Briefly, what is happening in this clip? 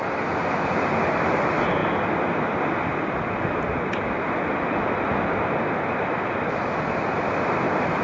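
Sea surf breaking and washing over a rocky shore below.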